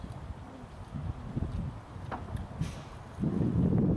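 Wind rumbling on the microphone, growing louder about three and a half seconds in, with a few brief faint clicks a little before.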